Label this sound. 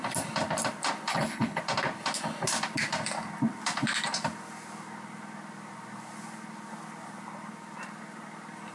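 milk jug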